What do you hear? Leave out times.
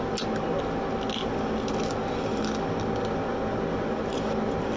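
Close-miked eating: biting and chewing crisp fried onion rings, with scattered crunches and small wet mouth clicks and smacks.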